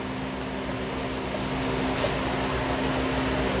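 Electric fan running with a steady hum and airy whir, with one light click about halfway through.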